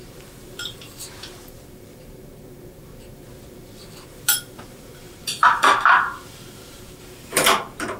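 Kitchen utensils knocking and clinking against a cooking pot, in short bunches about five and a half and seven and a half seconds in, over a faint steady hum.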